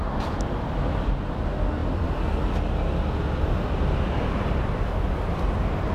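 Steady road traffic noise: a continuous rumble and hiss with no single vehicle standing out.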